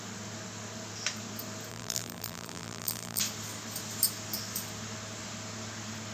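Crisp baked wheat-flour biscuit being snapped and broken apart by hand: a scatter of faint crackles and clicks over a few seconds, over a steady low hum.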